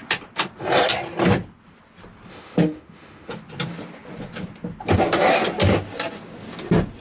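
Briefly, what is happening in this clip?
Wooden flip-up bench and its cushions and bedding being handled: scattered clicks and knocks, with a few longer rustling, scraping bursts.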